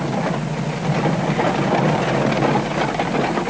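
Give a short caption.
Horse-drawn carriage rolling over a gravel drive.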